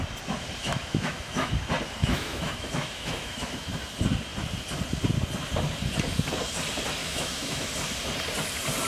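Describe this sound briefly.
Steam locomotive working.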